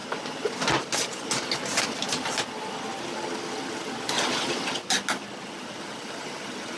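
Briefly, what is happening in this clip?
Ground pork sizzling in an aluminium wok, with a slotted metal spatula scraping and knocking against the pan in quick strokes as it is stirred.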